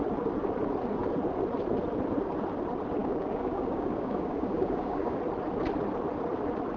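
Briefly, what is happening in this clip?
Car driving along a road: a steady rumble of engine and tyre noise, with a couple of faint ticks.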